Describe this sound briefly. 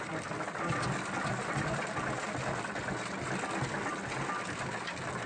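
1926 Rumely M winch tractor running steadily, its engine turning the flywheel, drive belt and chain, with a fast, even mechanical clatter throughout.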